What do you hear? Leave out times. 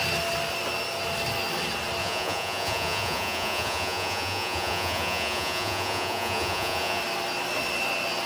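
HART Pet Glide vacuum cleaner running steadily, a motor whine over rushing airflow.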